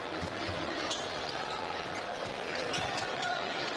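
Basketball game in an arena: a steady crowd murmur, with a ball being dribbled on the hardwood court and a few short squeaks.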